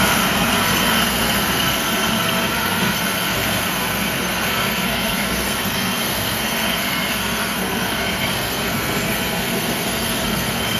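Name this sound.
hand dryer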